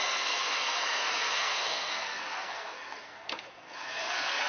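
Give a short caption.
An ice carver's handheld electric power tool running against the ice sculpture, a steady whirring hiss.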